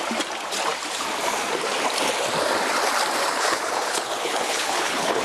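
Steady rushing noise of surf and wind.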